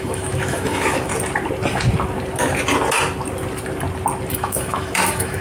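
A metal ladle scraping and clinking against an iron kadhai while stirring a thick, creamy paneer gravy. A few sharper clinks stand out among the softer scrapes, over a steady low hum.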